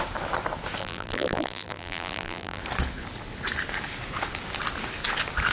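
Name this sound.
zipper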